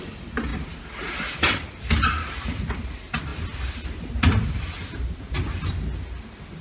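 A broom sweeping a floor in irregular strokes, each a short swish, some with a dull low knock.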